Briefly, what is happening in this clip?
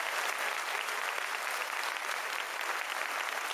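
Large audience applauding, many hands clapping at an even level.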